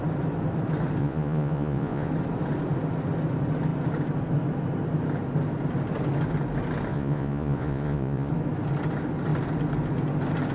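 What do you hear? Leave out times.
Heavy truck's engine running steadily while it drives over a rutted, muddy track, heard from inside the cab, with scattered knocks and rattles.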